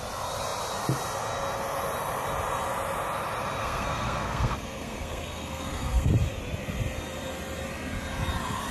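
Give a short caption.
Handheld electric paint sprayer running steadily, a constant motor whine over the hiss of the spray as it lays Plasti Dip on a car body.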